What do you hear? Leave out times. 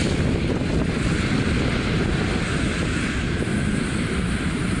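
Steady road and wind noise of a moving car: a low tyre rumble with a wind rush, heard from inside the car.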